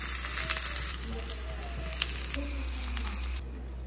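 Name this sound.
frying food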